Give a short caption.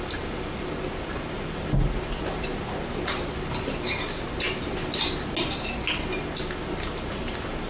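Cutlery clinking and tapping against dishes while eating: sharp, irregular clicks scattered throughout, some louder than others.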